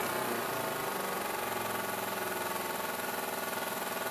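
Impact wrench hammering steadily through a Mac Tools 3/8-inch universal impact socket into a torque-test fixture, starting a moment in and holding an even, unbroken rattle at constant level.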